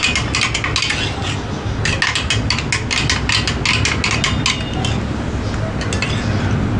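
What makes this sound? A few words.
spoon in glass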